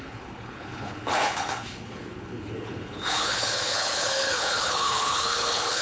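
Toy quadcopter's four small electric motors and propellers spin up suddenly a little past halfway and run with a loud, high whine whose pitch wavers and rises near the end. A short rattle comes about one and a half seconds in, before the motors start.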